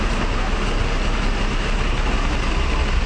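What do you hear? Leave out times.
Road traffic on a multi-lane city street: a steady rush of cars and a city bus, swelling now and then as vehicles pass.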